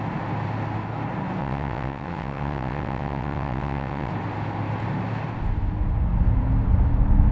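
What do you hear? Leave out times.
Audi R8 e-tron electric sports car on the move.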